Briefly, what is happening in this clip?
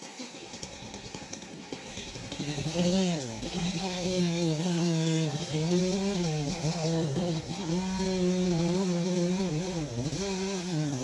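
Chainsaw running hard while cutting up in a maple tree, its pitch repeatedly rising and dipping as the chain loads and frees in the wood.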